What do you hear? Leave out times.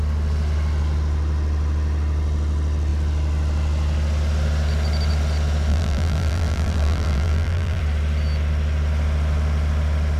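A steady low mechanical hum, like an engine idling, with a fainter higher drone over it.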